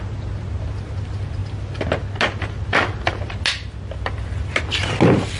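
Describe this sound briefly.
Irregular sharp clicks and knocks of hard plastic as the parts of an Anko cordless stick vacuum, its wand and body, are handled and fitted together; the motor is not running.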